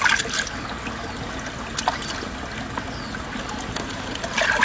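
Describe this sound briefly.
Shallow stream trickling over stones, with scattered clicks.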